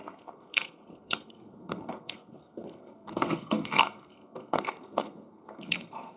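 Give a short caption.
Close-up eating: a person biting and chewing crispy fried pork.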